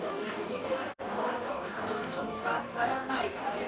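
Several people talking at once, overlapping chatter in a room, with a brief cut-out of all sound about a second in.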